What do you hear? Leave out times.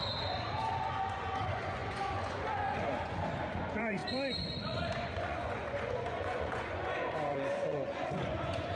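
Basketball game in a large echoing gym: a ball bouncing on the court amid the voices of players and spectators. Three brief high-pitched tones cut through at intervals.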